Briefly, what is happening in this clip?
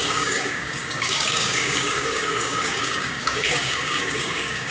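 Water tap running into a bathroom sink as hair is wetted under it: a steady, faint rush of water with a few small splashes.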